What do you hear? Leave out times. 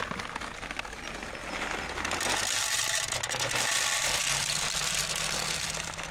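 Sweet corn seed poured from a paper bag into the plastic hopper of a push garden seeder.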